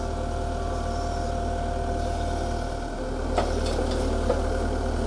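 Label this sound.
skid steer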